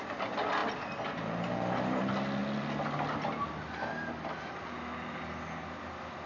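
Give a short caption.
Caterpillar tracked hydraulic excavator's diesel engine running and rising and falling in pitch as it takes load while the bucket digs and lifts wet soil, with clanks and scrapes of the bucket.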